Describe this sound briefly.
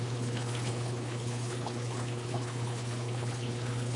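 Pool filter pump running with a steady, unchanging hum, over light sloshing and trickling of water as a dog swims.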